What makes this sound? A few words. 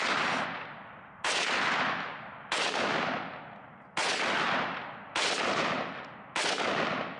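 rifle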